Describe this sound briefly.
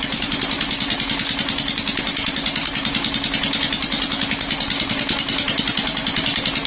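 Petter stationary diesel engine running steadily on pure jatropha oil, its even, rapid firing beat unchanged throughout.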